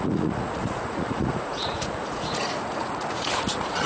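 Irregular soft footsteps and shuffling of a boxer dog and a person walking on concrete, with a cluster of bumps near the start.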